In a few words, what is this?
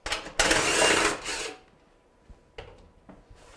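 cordless drill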